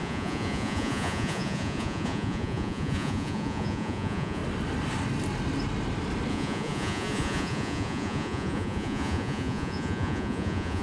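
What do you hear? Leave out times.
Double-stack intermodal freight train's well cars rolling past close by: a steady rumble of steel wheels on rail, with scattered clicks and occasional short, high wheel squeals.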